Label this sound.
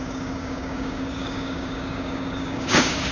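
vehicle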